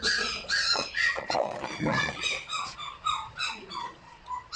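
A dog yelping and whimpering in quick, repeated high cries, several a second, many falling in pitch. A few dull knocks come between about one and two seconds in.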